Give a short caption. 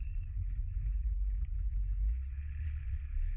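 Dump-bed pickup truck driving slowly, heard from a camera mounted on its side: a steady low rumble of engine, tyres and wind on the microphone, with a higher hiss that swells and fades a few times.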